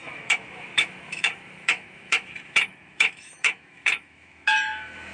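Hand hammer striking the steel bolt hardware of a ten-wheeler truck's front leaf-spring mount: about ten sharp metallic knocks, roughly two a second. Near the end comes one ringing metal clang.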